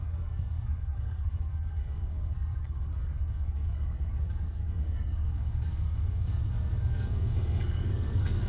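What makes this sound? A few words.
freight train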